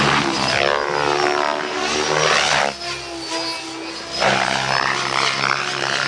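Mikado Logo 700 electric RC helicopter in 3D aerobatic flight: the rotor and motor whine sweeps up and down in pitch as it flips and passes. The sound dips about two and a half seconds in, then comes back loud a second and a half later.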